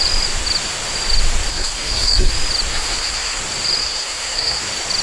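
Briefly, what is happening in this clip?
Wind buffeting the microphone in uneven gusts, with insects chirping in a steady, evenly pulsing rhythm.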